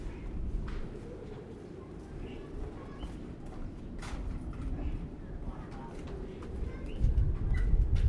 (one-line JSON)
{"title": "芳苑村, Fangyuan Township - On the streets of a small village", "date": "2014-03-09 08:18:00", "description": "The sound of the wind, On the streets of a small village\nZoom H6 MS", "latitude": "23.93", "longitude": "120.32", "altitude": "5", "timezone": "Asia/Taipei"}